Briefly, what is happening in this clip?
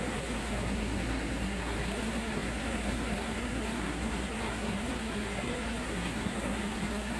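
Tracked excavator's diesel engine running steadily under load while it works its bucket.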